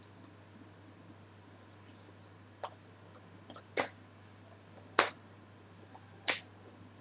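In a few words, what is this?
hands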